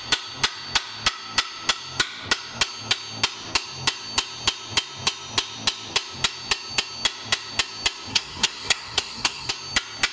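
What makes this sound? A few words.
hammer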